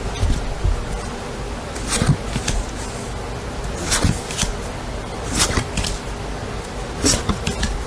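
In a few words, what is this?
card pack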